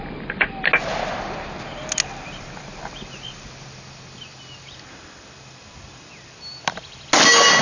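A single gunshot from a Freedom Arms Model 83 .475 Linebaugh single-action revolver about seven seconds in, loud and sharp with a short ringing decay. A few faint clicks come before it.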